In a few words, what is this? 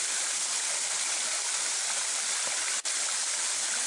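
waterfall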